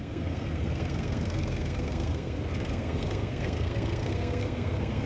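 Combine harvester's diesel engine running steadily with a low, even rumble while its auger unloads wheat into a tractor trolley.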